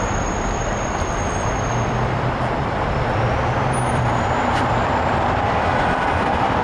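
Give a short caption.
City street traffic: vehicles passing one after another, the noise swelling and fading several times.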